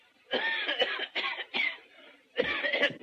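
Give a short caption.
A man with a head cold coughing in several short fits, with throat clearing.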